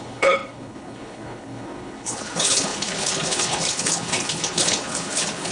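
A light ringing clink about half a second in, then a kitchen faucet running into the sink for about four seconds, stopping near the end.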